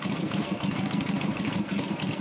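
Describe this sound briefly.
Matchless G12 650 cc parallel-twin engine, freshly rebuilt and warm, idling steadily on the stand.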